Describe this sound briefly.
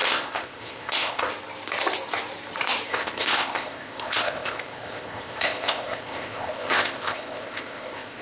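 Glossy slime being stretched, folded and squeezed by hand, giving an irregular string of about ten sharp, wet pops and clicks.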